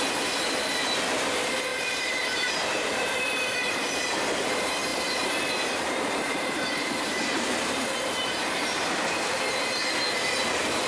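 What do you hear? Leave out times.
Freight train of autorack cars rolling past close by: a steady, loud rush of steel wheels on rail, with high, ringing wheel squeal held throughout.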